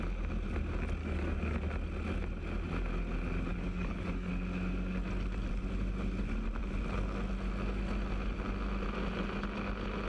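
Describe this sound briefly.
Briggs & Stratton LO206 single-cylinder four-stroke kart engine running hard on track, heard from on board the kart over road and wind noise.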